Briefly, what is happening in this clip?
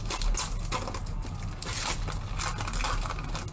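Foil wrapper of an Upper Deck Series Two hockey card pack crinkling and tearing as it is handled and opened by hand.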